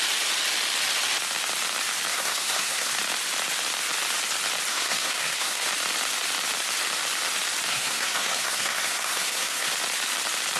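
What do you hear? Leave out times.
Heavy rain falling steadily on a tent, an even, unbroken wash of drops.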